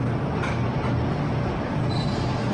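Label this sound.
clicks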